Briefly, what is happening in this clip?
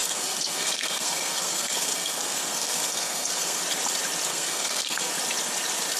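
Steady trickle of water running into a shallow pebble-bottomed bird pond, with a handful of short splashes from a male indigo bunting bathing in it.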